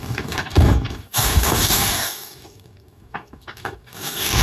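Cardboard packing sounds: a single thump about a second in as a cardboard oatmeal box goes into a large cardboard shipping box, then a second or so of rustling and scraping, a brief quiet spell, and more rustling near the end.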